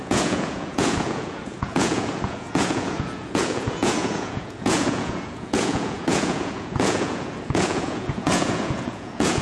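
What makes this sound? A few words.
fireworks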